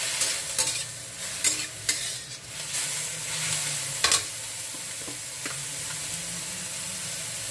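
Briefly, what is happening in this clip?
Chopped leafy greens sizzling in a stainless-steel wok as a metal spatula stirs and tosses them, scraping and clinking against the pan many times over a steady frying hiss.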